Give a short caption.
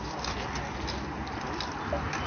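Flea-market ambience: indistinct voices of people nearby, with a few sharp clicks and clinks of goods being handled.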